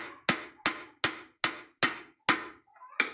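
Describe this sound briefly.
A hammer taps a steering-gear part to seat it.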